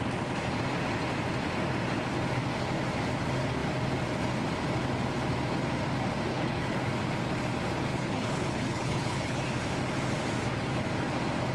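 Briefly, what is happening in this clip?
Steady drone of fire-apparatus engines running at a house fire.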